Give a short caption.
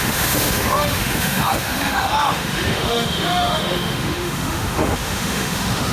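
Road traffic with a steady low rumble of passing vehicles, with people's voices talking at times.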